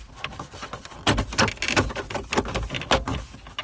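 Plastic instrument-cluster trim bezel of a Jeep Grand Cherokee dash being lined up and pushed into place by hand. There are about four sharp plastic clicks and knocks, from about a second in to about three seconds in.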